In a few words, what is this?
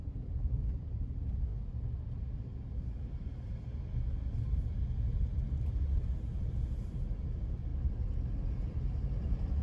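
car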